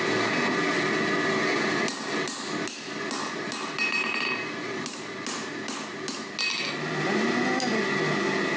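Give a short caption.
Hand hammer striking a handled slot punch driven into a red-hot steel bar on the anvil, punching a mortise slot.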